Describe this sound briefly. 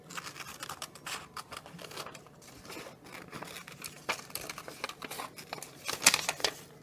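Scissors snipping through a paper activity sheet: a steady run of short crisp cuts, with the paper rustling as it is turned.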